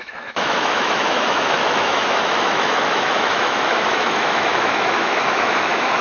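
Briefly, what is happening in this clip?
Rushing water of a mountain stream running beside a rocky trail.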